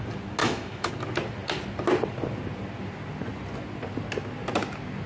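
Piano-key transport buttons of an unplugged Sony cassette boombox being pressed and released by hand: a series of sharp mechanical clicks, about six in the first two and a half seconds, then a few more near the end.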